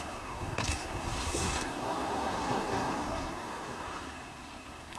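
Wind on the microphone and water lapping against a small boat's hull. The noise swells a couple of seconds in and then fades, and there is one light click just under a second in.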